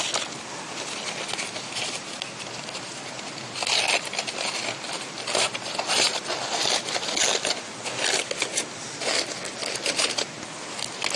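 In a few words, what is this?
aluminium foil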